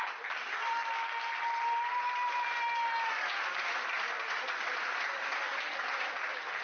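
A room full of people applauding steadily, with a long held high note sounding over the clapping for the first few seconds.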